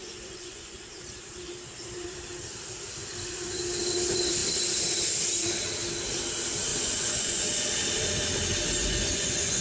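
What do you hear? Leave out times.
DB class 605 ICE-TD diesel multiple unit approaching and rolling past.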